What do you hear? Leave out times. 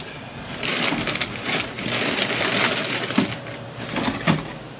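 Plastic shrink-wrap crinkling as water bottles are pulled one at a time from a case, with light knocks as the plastic bottles are set upright in a soft-sided cooler bag.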